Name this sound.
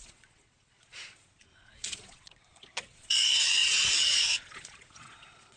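fishing reel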